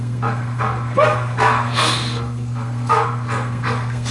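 Golden retriever panting hard and fast, about two to three breaths a second, as it rocks on an exercise ball, with a short squeak about a second in.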